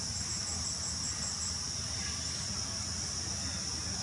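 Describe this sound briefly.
Steady high-pitched drone of insects, with a low rumble underneath.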